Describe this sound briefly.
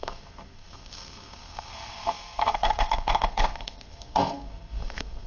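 Powdered laundry detergent poured from a plastic scoop into a washing machine's plastic detergent drawer.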